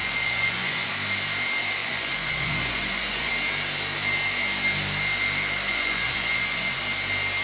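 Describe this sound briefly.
Corded electric car polisher running steadily with a high whine, its pad buffing a car's headlight and front bumper.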